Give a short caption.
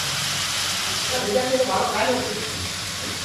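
Masala paste sizzling steadily as it fries in oil in a steel kadai, stirred and scraped with a steel spatula.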